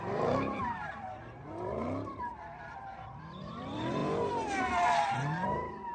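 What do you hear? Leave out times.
Car spinning donuts: the engine revs up and down over and over as the spinning tyres squeal and skid.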